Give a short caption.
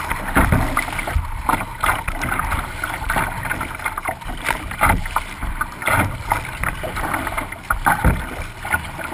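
Choppy waves slapping and splashing against the hull of a small plastic kayak, with spray hitting the bow-mounted camera.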